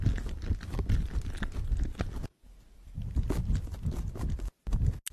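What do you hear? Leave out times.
Close-miked ASMR mouth sounds: crunching and chewing noises with sharp crackly bursts now and then.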